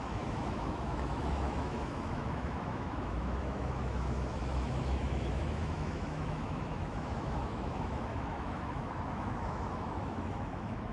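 City street traffic noise with a motor vehicle passing; its low rumble swells through the middle and fades away again.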